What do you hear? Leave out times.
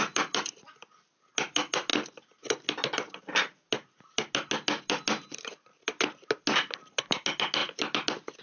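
Steel chisel chopping into a wooden window-frame rail.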